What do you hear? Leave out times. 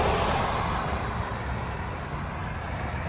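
Outdoor road traffic noise, a steady hum and rush that swells and fades as vehicles pass.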